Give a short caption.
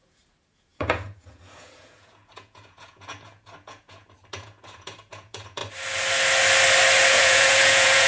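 Drill-driven drum sander on a homemade drill press: a few light knocks as a wooden board is handled.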